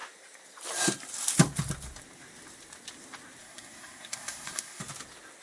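Scattered handling knocks and clicks, the loudest a knock about one and a half seconds in, as the aluminium motorcycle rear hub is put down and turned over by hand on a workbench.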